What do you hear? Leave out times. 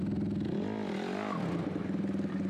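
Dirt bike engine running and idling.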